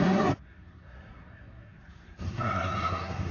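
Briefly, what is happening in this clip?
Train horns sounding in a run of separate blasts, long and short, each a chord of several tones.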